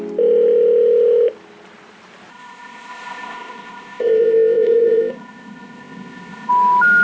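Telephone signal tones laid into the soundtrack: two steady ringing tones about a second long, a few seconds apart, with faint hiss between. Near the end come three short beeps stepping up in pitch, the special information tone that comes before a 'number not in service' recording.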